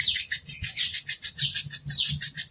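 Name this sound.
brush scrubbing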